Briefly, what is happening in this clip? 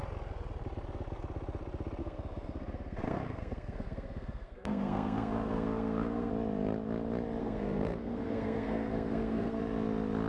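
Yamaha YZ450F's single-cylinder four-stroke engine running as the dirt bike is ridden, revs rising and falling, with wind on the microphone.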